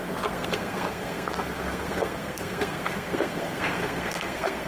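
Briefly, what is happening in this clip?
Close-up chewing and biting of food, with scattered sharp clicks and crunches from a fork and spoon on a plate.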